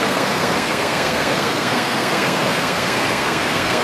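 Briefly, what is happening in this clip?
Ashgill Force, a tall waterfall falling onto rocks and a pool: a loud, steady rush of falling water, with a few brief low rumbles underneath.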